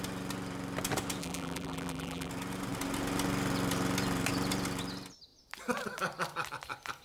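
A small engine runs with a steady, even hum, driving a belt-driven crusher, and it cuts off suddenly about five and a half seconds in. After it comes a fast run of light ticks with birds chirping.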